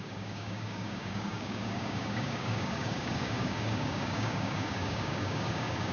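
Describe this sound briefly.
Case-packing machine for wine bottles running: a steady mechanical hum and rattle of conveyors, with frequent clicks and clacks from the mechanism.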